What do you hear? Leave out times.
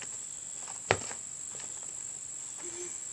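A steady high-pitched insect chorus, with a scattering of single sharp thuds from a basketball bouncing on packed dirt, in small groups a few times.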